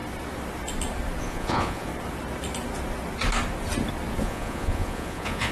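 A handful of faint, separate clicks from a computer keyboard and mouse, spaced a second or two apart as keys are pressed and buttons clicked, over quiet room tone. The loudest clicks come about one and a half seconds in and near the end.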